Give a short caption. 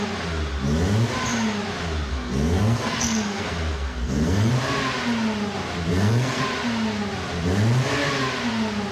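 Perodua Axia 1.0-litre three-cylinder engine breathing through a new full stainless-steel exhaust system with custom downpipe. It idles steadily.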